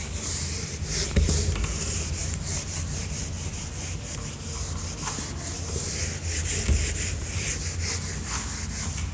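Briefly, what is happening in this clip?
A whiteboard duster rubbing across a whiteboard in repeated quick back-and-forth strokes, erasing the board.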